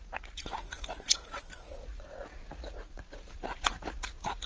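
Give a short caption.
Close-miked ASMR eating sounds: a person chewing and biting food, heard as a dense run of small mouth clicks.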